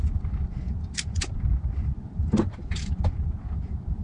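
A few short, sharp clicks and snips from scissors trimming thin wires and from handling the wire ends, the loudest a little past halfway, over a low steady hum.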